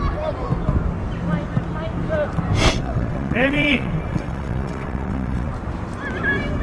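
Footballers' short shouts and calls carrying across an open pitch during play, with one louder call about three and a half seconds in. A single sharp knock comes about two and a half seconds in.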